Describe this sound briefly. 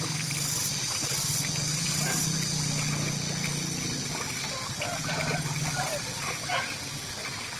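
People talking outdoors.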